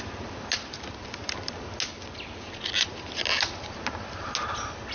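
Tough outer leaves of a globe artichoke being snapped off by hand: a series of short, crisp snaps about half a second to a second apart, with a brief rustle partway through.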